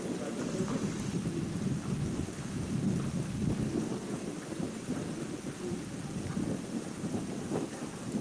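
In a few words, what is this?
ambient noise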